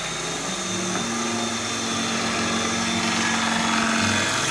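A power tool running steadily with a whir, with one sharp knock near the end.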